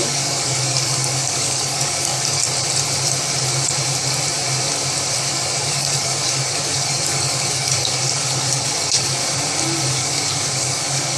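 Pork cheek slices sizzling in their own fat on a flat electric grill plate, with scattered sharp crackles as the fat spits, over a steady low hum.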